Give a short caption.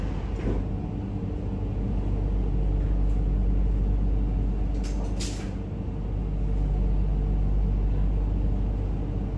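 Interior of an MTR Island Line Q-Train car running in the tunnel: a steady low rumble of wheels and running gear with a constant hum.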